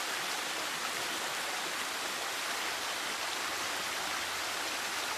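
Flowing stream water rushing steadily, an even hiss with no breaks or distinct splashes.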